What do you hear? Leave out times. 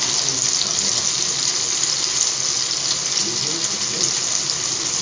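Seasoned steak pieces sizzling in hot oil in a stainless steel frying pan.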